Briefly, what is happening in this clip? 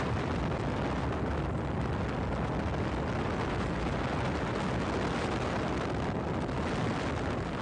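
Wind buffeting the microphone on the open deck of a moving cruise boat, over the steady run of the boat's engine. It is a loud, even rush with a heavy low rumble that doesn't change.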